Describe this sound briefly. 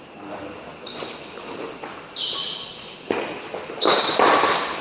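Badminton rally in a large, echoing hall.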